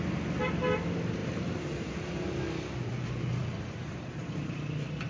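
Motor traffic running steadily, with a vehicle horn giving two short toots about half a second in.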